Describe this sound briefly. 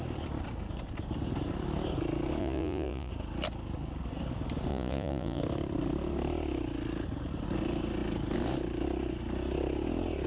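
Dirt bike engine heard close up from the rider's own bike, running hard under load with revs rising and falling.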